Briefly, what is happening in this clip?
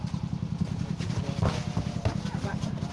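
Volleyball being struck by hands during a rally.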